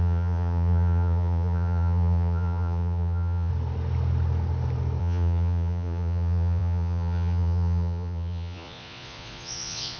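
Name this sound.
truck engine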